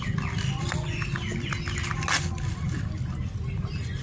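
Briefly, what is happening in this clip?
Crisp cracks and snaps of raw cabbage leaves as a cross-cut cabbage head is pried open by hand.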